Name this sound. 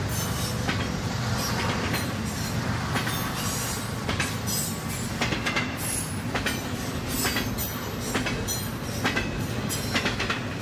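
train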